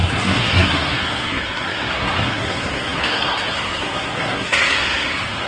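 Ice rink game sound: a steady wash of skates on ice and distant players' voices, with two sharp cracks from sticks and puck in play, about three and four and a half seconds in.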